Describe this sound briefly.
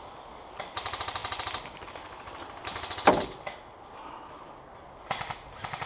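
Airsoft guns firing.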